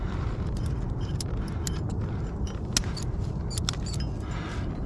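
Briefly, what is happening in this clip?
Metal climbing gear clinking as a cam and its carabiner-ended alpine draw are handled and clipped: a scattered run of small sharp clicks and jingles over a steady low rumble.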